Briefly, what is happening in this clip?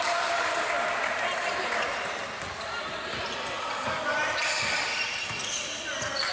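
Gym sound from a basketball game: the ball bouncing on the hardwood and voices of players and spectators echoing in the hall.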